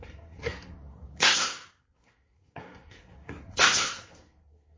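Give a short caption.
Pneumatic staple gun firing staples into the wooden frame.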